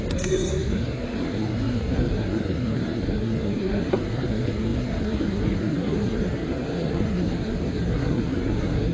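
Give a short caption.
Steady rushing of floodwater pouring through the dam's open spillway gates, with wind buffeting the action camera's microphone.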